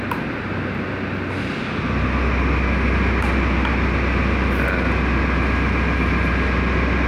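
A few light clicks of the REX-C100 temperature controller's front-panel buttons being pressed, over a steady low hum and background noise that gets louder about two seconds in.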